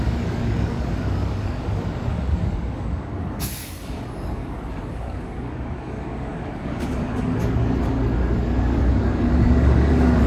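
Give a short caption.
City transit buses in traffic.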